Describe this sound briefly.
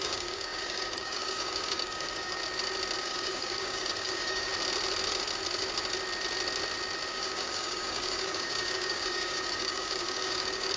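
Helicopter cabin noise heard through an open microphone: a steady whine made of several held tones over an even rushing hiss.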